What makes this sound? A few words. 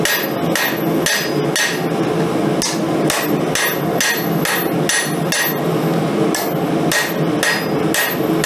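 hammer and anvil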